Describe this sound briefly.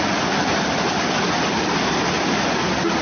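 The Sapta Koshi River in flood at danger level, its turbulent floodwater rushing past the barrage with a steady, unbroken rush.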